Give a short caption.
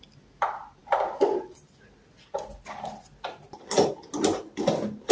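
Phillips screwdriver turning out the small screws of a concealed shower mixer's metal cover plate.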